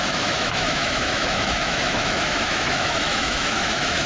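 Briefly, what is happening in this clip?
Small waterfall cascading over rocks into a stream.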